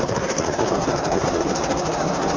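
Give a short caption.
Vehicle engine running steadily and loudly, starting abruptly out of silence.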